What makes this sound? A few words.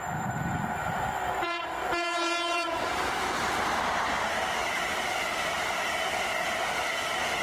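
train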